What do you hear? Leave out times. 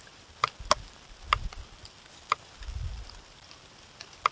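Roosevelt elk walking on the forest floor: irregular sharp clicks and snaps of hooves and twigs.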